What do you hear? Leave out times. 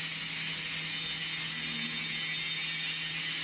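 Planetary mixer with high-speed and low-speed drives running: a steady mechanical whir of its motors.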